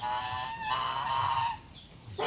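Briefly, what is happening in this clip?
Domestic geese honking back and forth.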